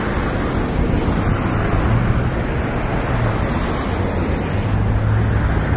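Steady city traffic noise from a wide multi-lane street, an even rush of passing cars with a faint low engine hum in the middle.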